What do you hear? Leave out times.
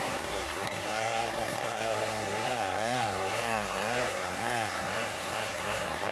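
Old two-stroke chainsaw running hard while ripping lengthwise through a plank of hard marsawa batu timber. Its engine pitch wavers rapidly up and down.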